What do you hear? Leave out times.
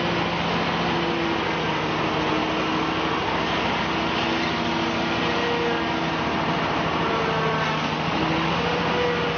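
Hurricane stand-on leaf blower running, its engine and fan making a loud, steady roar with a few humming tones that shift in pitch.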